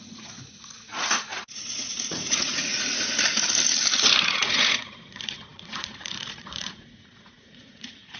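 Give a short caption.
Battery-powered toy train engines whir and rattle along plastic track, their small electric motors and gears buzzing in long stretches. Sharp plastic clacks and clatters come between the runs, as engines crash and tumble off the track onto the floor.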